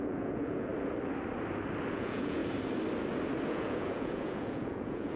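Stormy sea: heavy waves and wind-blown spray as a steady rushing noise without breaks, dull and narrow on an old film soundtrack.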